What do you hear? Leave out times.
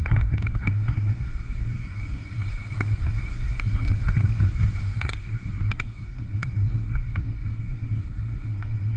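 Rallycross car launching from a standstill and driven hard over a dirt and gravel course.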